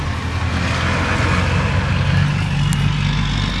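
A vehicle engine running: a steady low hum with a rushing noise over it.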